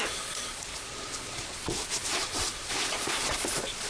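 Leather Sperry Top-Sider boat shoes being worked on the feet: irregular soft taps, clicks and short scuffs of sole and leather. The firmest knock comes about two seconds in, and a quick cluster of sharp clicks comes near the end.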